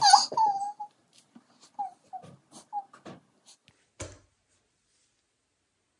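High whimpering: a string of short whines, each falling in pitch, followed by a single sharp knock about four seconds in.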